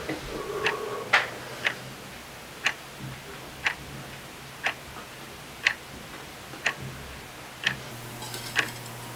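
A clock ticking quietly, about once a second. A soft crumbling rustle comes near the end as dried plant matter is broken up by hand on a metal tray.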